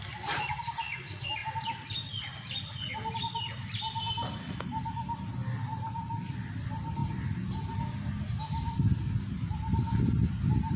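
Birds calling: one bird repeats a short trilled call about once a second, while other birds give quick falling chirps in the first few seconds. A low rumbling noise grows louder near the end.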